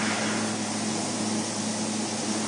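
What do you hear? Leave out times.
Metalworking machine tool running with a steady low hum, under the constant hiss of a compressed-air micro-spray coolant mist.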